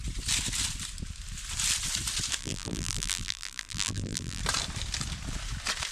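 Banana leaves rustling and crackling in irregular bursts as they are pulled and torn from the plants, over a constant low rumble of wind on the microphone.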